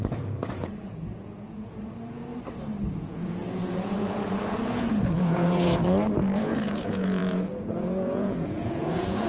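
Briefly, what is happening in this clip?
Rally car engine revving hard as it comes through on a closed road, its pitch climbing and dropping again and again with gear changes and throttle lifts.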